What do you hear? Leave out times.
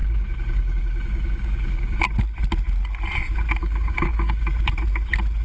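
ATV engine running as the quad rides along a bumpy dirt trail, picked up by a camera mounted on the machine, with a heavy low rumble and scattered knocks and rattles over the bumps.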